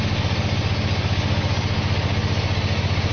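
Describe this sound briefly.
Large vertical band sawmill running steadily: a constant machine drone with a strong low hum and a hiss above it.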